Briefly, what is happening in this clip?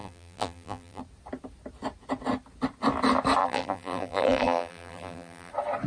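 A blade scoring a marking line across a violin fingerboard, a quick run of short scratching strokes.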